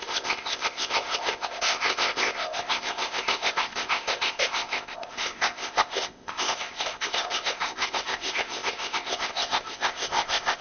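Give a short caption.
Metal spoon scraping beaten egg through a metal mesh strainer: fast, even rasping strokes.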